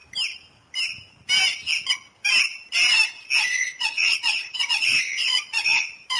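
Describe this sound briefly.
Dusky moorhen calling: a rapid series of short, sharp calls in quick succession.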